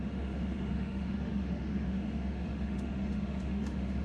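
Car engine idling steadily, heard from inside the cabin as a low, even hum. A few faint clicks come near the end.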